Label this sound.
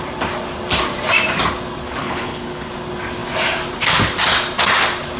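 knocks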